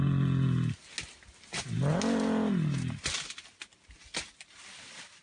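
Low, deep hummed grunts of a mountain gorilla: one steady call about a second long at the start, then a second call that rises and falls in pitch around one and a half to two and a half seconds in. A few sharp clicks fall between the calls.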